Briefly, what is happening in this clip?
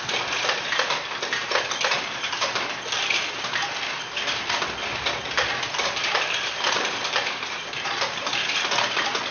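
LEGO Great Ball Contraption modules running: a dense, continuous clatter of small plastic balls rattling through lifts, ramps and wheels, over a steady low hum of the motors driving them.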